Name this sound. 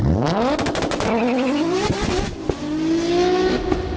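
car engine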